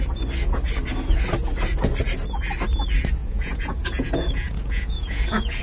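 Domestic fowl calling in the background, with repeated short high chirps and scattered clicks.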